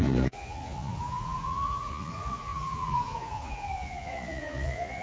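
A brief low rumbling noise cuts off abruptly under half a second in, followed by a faint siren wailing, its pitch slowly rising, falling and rising again.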